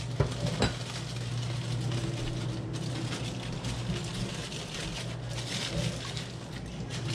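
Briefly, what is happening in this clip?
Aluminium foil crinkling and crackling as it is folded and crimped by hand into a packet around a fish.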